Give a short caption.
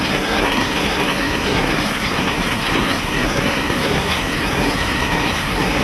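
Steam-powered sawmill machinery running steadily: a dense mechanical clatter with hiss.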